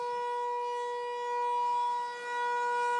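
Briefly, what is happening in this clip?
Federal Signal 508 outdoor warning siren sounding the alert signal.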